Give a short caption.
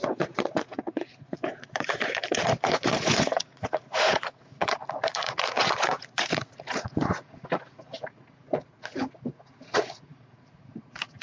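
Plastic shrink-wrap and wrapping on a trading card box being slit, torn and peeled off.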